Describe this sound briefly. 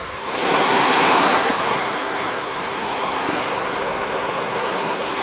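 Small waves breaking and washing up a pebble beach.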